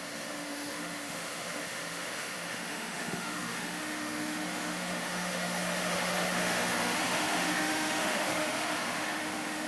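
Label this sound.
tractor engine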